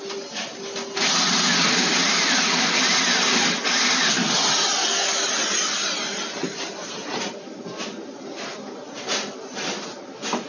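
Bosch electric drill running with a steady hum, then about one and a half seconds in biting hard into a painted metal panel with a loud, harsh cutting noise for about five seconds before easing off and stopping. A few clicks and knocks follow as the drill is handled.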